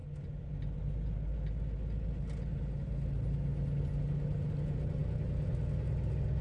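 Semi-truck's diesel engine droning inside the cab while driving, growing louder over the first few seconds. A faint high whine rises slowly from about three seconds in.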